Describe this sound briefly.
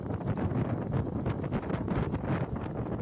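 Loud wind buffeting a camera microphone on a moving vehicle, a steady rushing over the vehicle's running noise.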